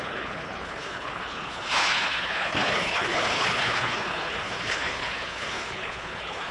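Hockey skate blades scraping and carving on the ice close by, with a sharp, louder scrape about two seconds in and continued skating scrapes after it.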